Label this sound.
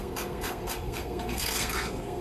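hands handling cups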